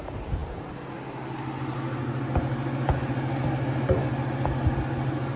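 Ground beef sizzling in a stainless steel frying pan, the sizzle building after a second or so, while a spatula breaks it up with scattered clicks and scrapes against the pan. A steady low hum runs underneath.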